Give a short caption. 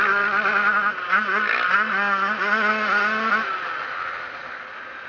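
Yamaha YZ125 two-stroke motocross engine revving hard, its pitch climbing and dropping through the gears. The throttle is shut off several times and snapped open again, and each time the engine comes back with a sudden rise.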